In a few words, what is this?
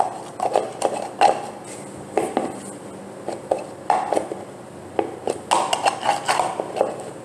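tapping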